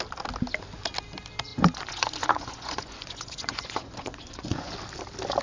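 Hands handling a moist noodle, pork and carrot stuffing and packing it into a hollowed cabbage head: soft wet squelches with many small, irregular clicks.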